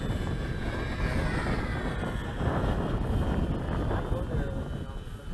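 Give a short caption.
Radio-controlled model warplane flying past.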